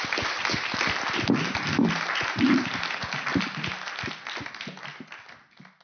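Audience applauding, the clapping thinning out and stopping about five and a half seconds in. Two louder knocks stand out about one and a half seconds in.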